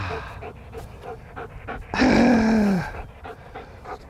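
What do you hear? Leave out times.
A large working dog, a black German Shepherd, panting hard as it holds a ball toy in its mouth.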